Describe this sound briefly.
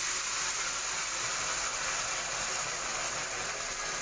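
Warm milk being poured into semolina fried in hot ghee in a wok, hissing and sizzling loudly as it hits the hot fat and boils up.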